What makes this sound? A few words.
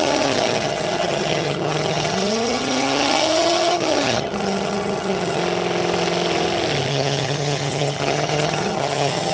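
car engine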